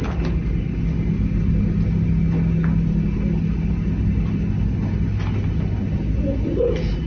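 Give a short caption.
Steady low hum of room tone.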